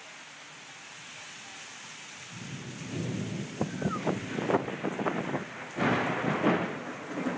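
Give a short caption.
Steady rain.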